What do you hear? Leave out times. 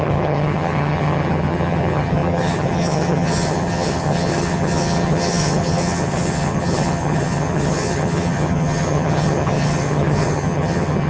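Passenger express train running at speed, heard from a coach window: a steady rumble of wheels on rail mixed with rushing air.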